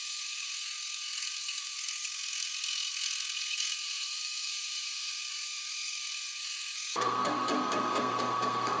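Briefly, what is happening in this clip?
Round column milling machine running a homemade fly cutter across the flange of a cast iron Cummins 5.9 exhaust manifold, with a steady whine over the noise of the cut.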